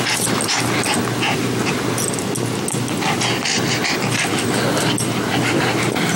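A Pomeranian tugging at a plush toy: faint breathing and scuffling, a string of short rustles and clicks as the toy and fur rub.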